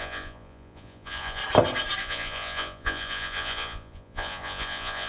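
Wire coil whisk scraping and rubbing against the bottom of a stainless-steel sauté pan, in four spells with brief pauses, as butter is whisked quickly into the pan broth so it doesn't separate.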